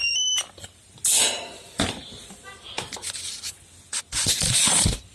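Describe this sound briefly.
Handling noises from putting together a floor fan's wire grills and blade: scattered clicks, knocks and rubbing.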